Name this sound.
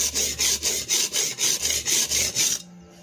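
sharpening stone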